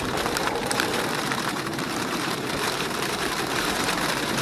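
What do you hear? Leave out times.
Rain falling steadily on a Jeep Wrangler JKU's roof, heard from inside the cab over the engine idling.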